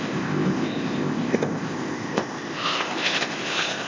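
Steady outdoor background noise, with a few faint rustles near the end.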